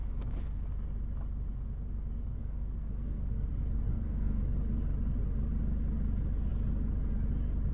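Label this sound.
car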